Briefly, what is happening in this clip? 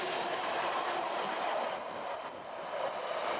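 Loaded container flat wagons of an intermodal freight train rolling past, with a steady rumble and wheels clattering over the rail joints.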